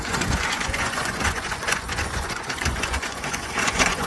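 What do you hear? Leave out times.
Electric go-kart, driven by a car alternator converted into a motor, running along a gravel track: a steady crackling rattle of its knobby tyres and drive on the loose gravel.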